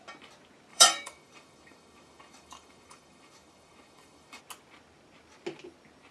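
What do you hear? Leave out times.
Scattered clicks and clinks of a metal utensil against dishes while a man eats.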